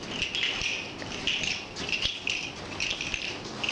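Irregular rustling and crackling, a soft burst every half second or so.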